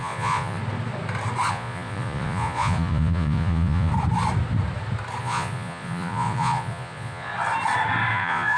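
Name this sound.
hacksaw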